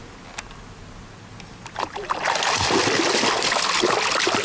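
A dog bounding through shallow lake water, its legs churning up a dense run of splashing that starts about one and a half seconds in.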